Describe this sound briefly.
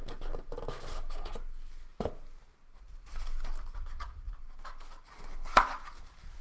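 A cardboard trading-card box being handled and opened by hand: rustling and scraping of cardboard, with a few sharp taps and knocks scattered through.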